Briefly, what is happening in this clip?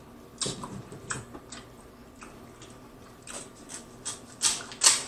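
Kitchen shears cutting through a king crab leg's shell.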